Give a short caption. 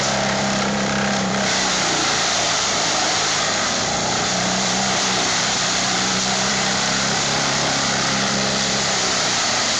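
Tow-behind wood chipper running at full speed while whole tree limbs are fed through it. The engine note dips briefly and recovers again and again as the wood loads the cutter, over a constant noisy grinding of branches being chipped.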